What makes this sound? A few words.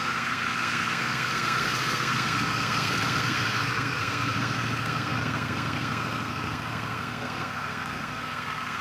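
engine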